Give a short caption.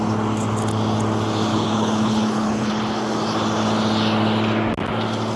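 Wirtgen W 100 F cold milling machine running steadily while it mills asphalt, a continuous diesel drone with a steady low hum.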